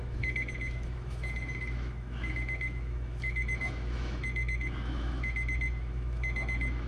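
Kitchen timer alarm beeping: short bursts of rapid high beeps, about one burst a second, over a steady low hum. It marks the end of the timer set for the boiling mac-and-cheese pasta.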